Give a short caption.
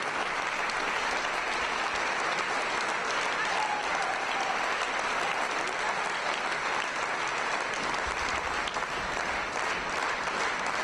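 A large audience applauding, dense and steady.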